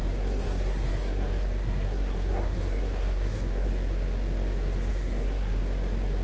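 Steady low hum and hiss of room background noise. A few faint, brief rustles of fabric and a hanger come through as a garment is handled.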